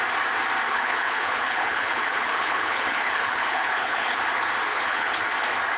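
Large congregation applauding: dense, steady clapping from a big crowd, with no break.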